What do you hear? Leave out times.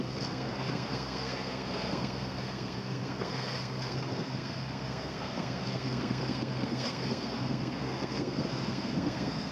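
Rigid inflatable boat under way, its engine running at a steady drone, with water rushing and splashing along the hull and wind buffeting the microphone.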